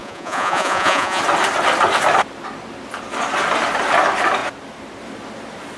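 A silicone whisk beating a thin egg batter in a stainless steel bowl: a burst of fast wet whisking for about two seconds, then after a short gap another of a little over a second, each cutting off abruptly.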